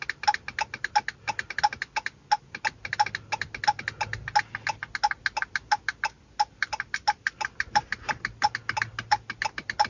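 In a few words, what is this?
hazard flasher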